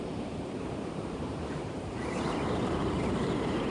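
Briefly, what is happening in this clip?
Surf washing up a sandy beach, with wind buffeting the microphone.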